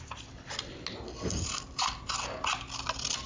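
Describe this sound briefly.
Scissors snipping through photo prints in a run of short, irregular cuts.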